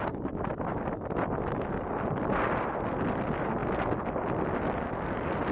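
Wind buffeting the microphone: a loud, steady, fluttering rush of noise, heaviest in the bass.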